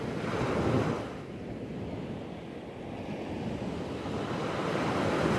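Small waves breaking and washing up onto a sandy beach, the surf swelling about half a second in and again near the end.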